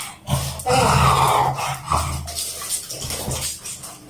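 A pet dog's bath in a small tiled bathroom: water dripping and splashing, with a short rising whine about a second in, followed by the loudest, noisy stretch.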